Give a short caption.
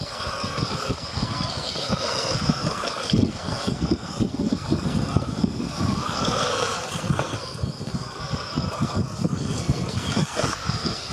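1:18 brushless 4WD RC stadium truck driving on dirt, its electric motor whining as it speeds about, under a heavy, gusty wind rumble on the microphone.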